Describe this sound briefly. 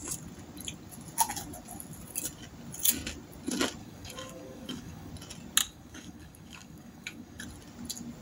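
Popcorn being chewed.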